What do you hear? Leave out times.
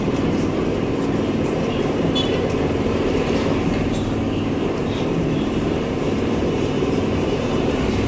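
Metal lathe running at a steady speed while its tool cuts a steel sliding-gate wheel part, chips curling off the cut. A continuous, even machine hum with a low drone underneath.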